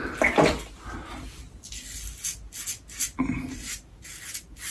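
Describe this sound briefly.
Safety razor scraping through lathered stubble in a run of short, quick strokes, shaving against the grain.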